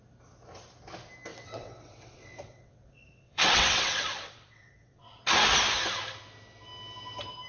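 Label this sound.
car engine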